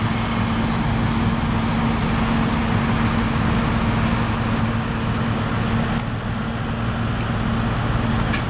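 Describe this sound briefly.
Heavy-haul diesel tractor trucks running steadily under load, a continuous low engine drone, as they move an oversized load on a multi-axle trailer at walking pace.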